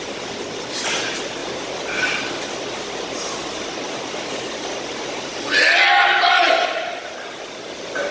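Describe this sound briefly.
A man grunting and blowing out hard as he works through heavy barbell back squats: four loud straining bursts.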